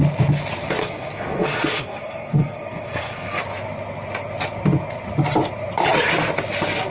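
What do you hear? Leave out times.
Hands unwrapping a sealed trading-card box: cellophane shrink wrap crinkling and rustling, the cardboard lid coming off, and scattered light knocks of the box and a plastic card holder on the table.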